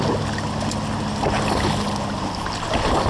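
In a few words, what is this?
boat motor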